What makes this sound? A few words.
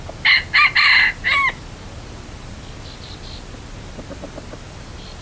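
rooster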